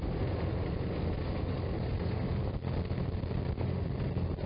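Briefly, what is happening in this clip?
A vehicle engine running steadily at travelling speed, its pitch drifting only slightly.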